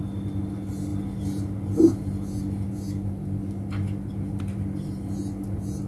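Steady low mechanical hum in a small kitchen, with one short thump about one and a half seconds in and a couple of faint clicks later.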